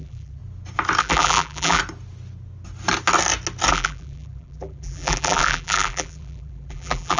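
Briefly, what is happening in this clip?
Chef's knife pressed down through a slab of kinetic sand, each cut giving a crisp crunch.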